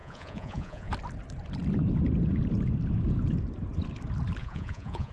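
Wind buffeting the microphone, a rough low rumble that swells into a stronger gust about two seconds in and eases off a couple of seconds later, with light scattered clicks and taps.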